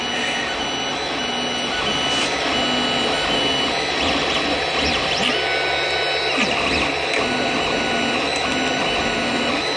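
FDM 3D printer running a print: its stepper motors whine in short stretches that change pitch as the print head moves, over a steady fan hiss, with a few faint clicks.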